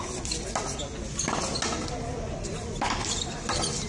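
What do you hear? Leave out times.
A frontón ball struck by bare hands and rebounding off a concrete wall and floor in a rally.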